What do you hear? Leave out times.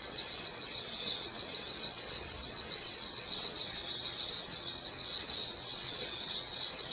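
Chorus of tropical forest insects such as crickets and cicadas.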